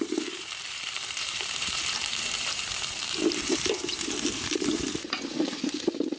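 Chunks of papaya, carrot and potato sizzling in hot oil and garlic in a large stainless steel pot, then stirred with a wooden ladle from about two and a half seconds in, the pieces knocking and scraping against the pot.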